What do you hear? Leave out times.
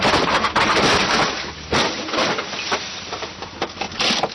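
Rally car crashing off the road, heard from inside: a dense run of crunching, splintering impacts and scraping.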